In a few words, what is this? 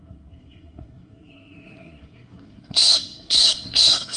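galah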